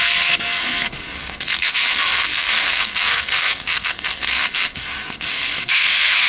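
FM radio static from a Sony Ericsson phone's tuner. The hiss breaks into short choppy bursts with brief dropouts as the tuner steps between frequencies, then runs as a louder, steady hiss from about five and a half seconds in.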